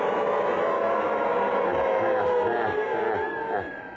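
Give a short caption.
A theatre crowd cheering and shouting, many voices at once.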